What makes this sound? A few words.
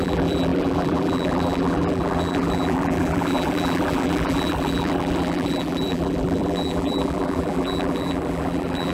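remote controller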